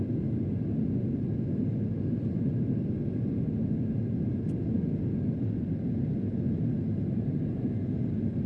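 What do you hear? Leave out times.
Steady cabin rumble of a Boeing 737-800 in flight: its CFM56-7B turbofans and the airflow over the fuselage heard from inside the cabin, an even low noise with a few faint clicks.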